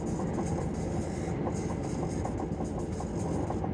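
Cabin noise inside an SJ 3000 (X55) electric train running at speed: a steady rumble of wheels and running gear on the track.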